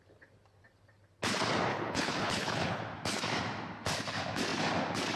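A rapid volley of shotgun blasts from several guns: about nine shots in roughly four seconds, beginning about one and a half seconds in, each blast's echo running into the next.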